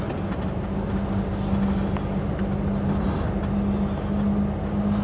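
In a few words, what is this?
truck engine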